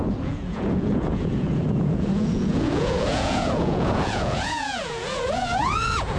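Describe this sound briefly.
Brushless motors of a GEPRC Mark5 5-inch FPV quadcopter whining, the pitch swinging up and down as the throttle is punched and cut.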